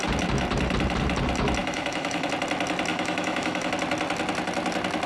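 Electric sewing machine stitching fabric at speed, a fast, even mechanical rattle of the needle and motor.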